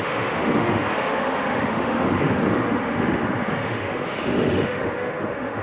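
Twin GE90 turbofans of a Boeing 777 at takeoff thrust as it climbs away after liftoff: a steady, rushing jet engine noise that eases slightly near the end.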